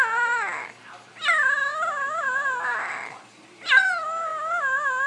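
A young puppy howling: three long, wavering howls, each starting on a high note that drops into a quivering, lower tone, with short pauses between them.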